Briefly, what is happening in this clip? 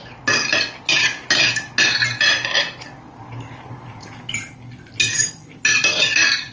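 Knives and forks clinking and scraping on dinner plates as people eat: irregular clusters of sharp clicks, some with a short ring.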